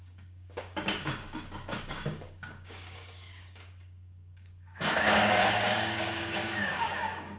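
Thermomix blade running in a short burst of about two and a half seconds, chopping onion, ginger and garlic to a coarse mince; it starts about four and a half seconds in and stops shortly before the end. Some knocking and clatter comes before it, about half a second in.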